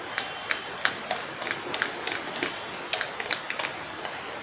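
A mixing utensil clicking and tapping against a glass bowl while thick cake batter is stirred, in quick, irregular light ticks several times a second.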